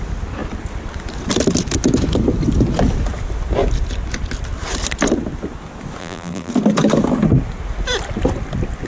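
Low rumble of wind on an action camera's microphone, with repeated short clatters and knocks as fishing gear and a caught fish are handled on a plastic kayak.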